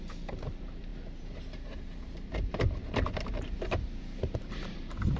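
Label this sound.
hand tools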